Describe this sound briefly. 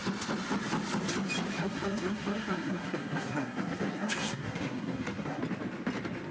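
GWR Manor class 4-6-0 steam locomotive working a freight, its rhythmic exhaust beats growing louder as it approaches and passes.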